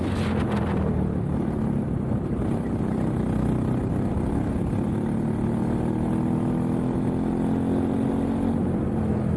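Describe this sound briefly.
Racing kart engine at full race pace, heard from onboard.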